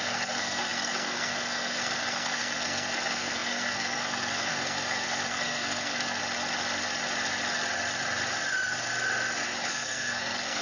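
Billiard cue lathe running steadily while a tip shaper's blade cuts the spinning layered leather cue tip to shape. A higher whine joins and grows louder for a couple of seconds near the end.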